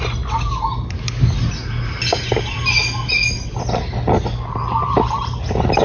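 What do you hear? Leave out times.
Small birds chirping on and off, with a few sharp clicks and knocks as needle-nose pliers work a metal hose clamp off the plastic air filter box's drain tube.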